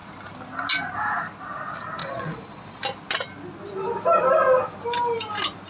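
A chicken clucking in two stretches, about half a second in and again around three and a half seconds in, with a few light clicks of a knife against a steel plate between them.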